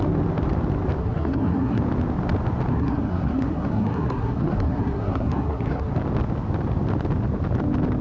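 Motorcycle engine running at road speed, with wind rushing over the microphone while riding through a road tunnel. The engine note shifts in pitch now and then.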